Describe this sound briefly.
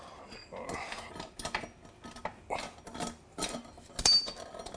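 Metal clinking and knocking as the rear brake caliper and bracket of a motorcycle wheel are worked into place against the swing arm.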